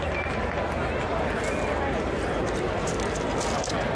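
Ballpark crowd ambience: a steady murmur of spectators talking in the stands, with a few short sharp clicks near the end.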